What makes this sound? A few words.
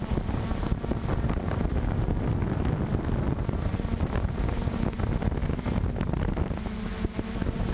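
drone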